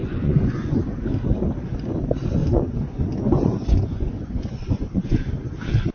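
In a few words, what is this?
wind noise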